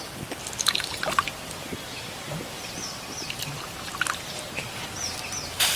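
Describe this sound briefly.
Water sloshing and trickling in a metal bowl as hands wash and squeeze a soaked, shredded ingredient.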